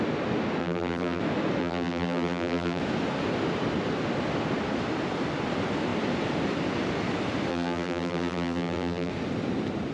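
Ocean surf breaking and washing up the beach, a steady loud rush.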